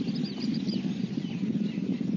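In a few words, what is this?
birds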